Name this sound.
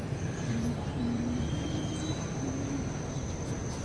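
ambience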